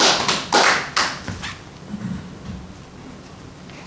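A small audience clapping, the claps dying away within the first second and a half, then near silence: room tone.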